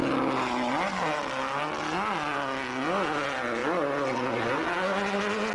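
Off-road race car engine running loud as it passes, its pitch rising and falling about four times, roughly once a second, as the throttle is worked; just before the end the sound changes as another vehicle comes in.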